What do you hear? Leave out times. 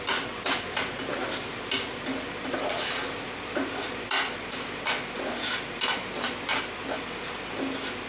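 Metal spoon stirring and scraping dry sugar with a little ghee around a saucepan.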